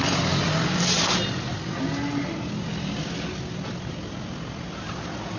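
Steady low mechanical hum, with a short hiss about a second in.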